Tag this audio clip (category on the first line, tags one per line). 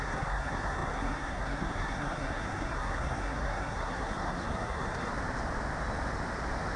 Soundscapes > Nature
weather-data
nature
artistic-intervention
Dendrophone
raspberry-pi
modified-soundscape
field-recording
sound-installation
soundscape
data-to-sound
alice-holt-forest
phenological-recording
natural-soundscape